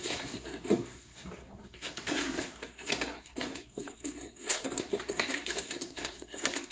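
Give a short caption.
Irregular rustling and crinkling, like packaging being handled, mixed with small handling knocks and scrapes on a workbench.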